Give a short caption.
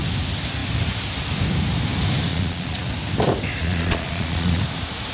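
Sandstorm wind and blown sand hissing against an aircraft's fuselage, with repeated low rumbling surges and a few sharp knocks.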